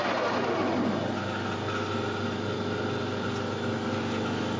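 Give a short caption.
Metal lathe running, its spindle turning a large metal workpiece with a steady machine hum.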